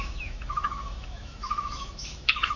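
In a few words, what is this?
cow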